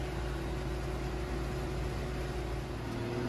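Cab noise of a 1966 M35A2 deuce-and-a-half military truck cruising at its top speed: the LDT-465 multifuel engine and drivetrain running as a loud, steady low drone with a steady hum.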